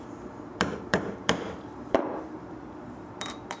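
Mallet striking a steel eyelet setting tool four times to set a scored eyelet through leather on an anvil: three quick taps about a third of a second apart, then a fourth after a short pause. Two light clicks near the end.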